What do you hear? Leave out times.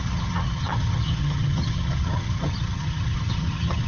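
Scattered small clicks and taps of hands working at a truck's plastic headlight housing and its retaining clip, over a steady low rumble.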